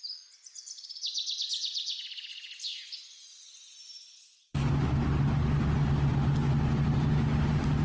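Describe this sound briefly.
Songbird chirping: a run of quick descending chirps and a short trill, with nothing low underneath.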